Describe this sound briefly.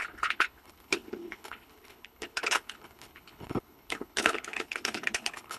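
Makeup products (lipstick tubes, compacts, palettes and spray bottles) being set down into a clear plastic makeup organizer: an irregular run of plastic-on-plastic clicks and clatters.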